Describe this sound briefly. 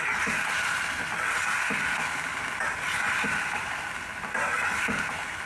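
A metal spoon stirring and scraping cubed eggplant and potato in a pan, with scattered clinks against the pan over a faint sizzle of frying.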